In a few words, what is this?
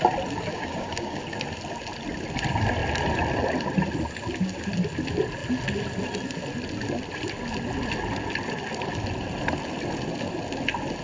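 underwater bubbles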